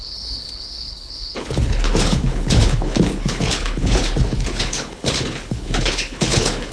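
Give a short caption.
Insects trilling steadily in a high, finely pulsing drone, with a couple of faint clicks.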